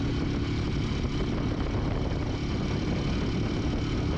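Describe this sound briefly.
Izh Planeta 4 motorcycle's single-cylinder two-stroke engine running.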